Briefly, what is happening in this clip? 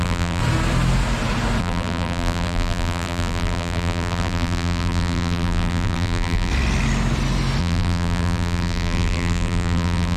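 A John Deere loader running a snow blower attachment, with dump trucks alongside: a loud, steady diesel engine drone with a rushing hiss over it.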